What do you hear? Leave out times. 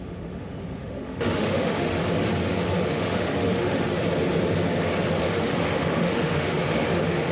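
Mount Washington Cog Railway train running up the mountain: a steady rumble and drone of the locomotive and coach on the rack track.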